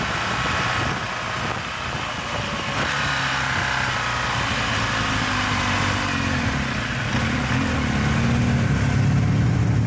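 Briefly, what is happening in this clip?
Motorcycle engine heard from the bike itself while riding, its pitch rising and falling with the throttle through the bends, with wind rushing over the microphone.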